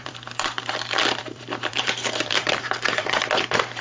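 A foil RF-shielding bag sealed with metallic tape crinkling and crackling in quick, irregular bursts as hands peel the tape back and pull the bag open.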